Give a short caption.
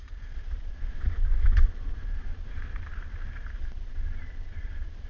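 Mountain bike riding down a forest trail.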